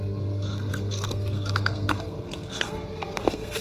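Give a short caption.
Crunching and chewing of pieces of baked clay pot and chalk.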